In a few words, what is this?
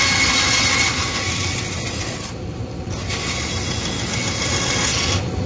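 bandsaw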